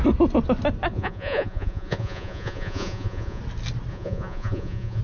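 Sounds aboard a small boat on the water: scattered knocks and clicks, and a low steady hum that sets in about three seconds in. A voice is heard briefly at the start.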